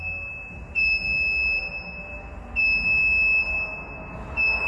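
Stratos SR40 scissor car lift's safety warning beeper sounding a long, high, steady beep about every two seconds, three times, as the lift lowers near the floor: the signal to keep feet clear of the closing scissors.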